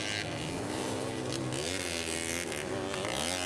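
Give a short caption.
Modified 130 cc underbone motorcycle engines racing on a dirt track.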